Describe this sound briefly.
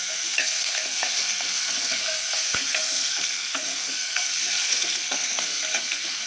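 Chopped onion, tomato and dried red chillies sizzling in hot oil in an open pressure cooker, stirred with a wooden spatula that scrapes and taps against the pot.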